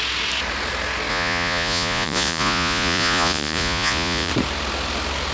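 Steady background noise with a low hum, and a handful of short knocks and clicks between about one and a half and four and a half seconds in.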